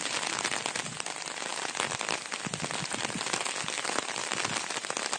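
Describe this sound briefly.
Steady rain falling, a dense even patter of drops hitting surfaces, with a few soft low thumps here and there.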